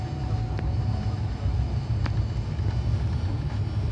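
Steady low rumble of a moving train, with a few sharp clicks, as a suburban electric local train passes close alongside.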